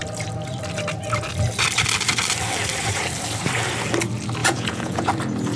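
Water from a garden hose splashing into a glass aquarium tank while a hand scrubs the inside, getting louder about one and a half seconds in, with a few knocks of hand and hose against the glass.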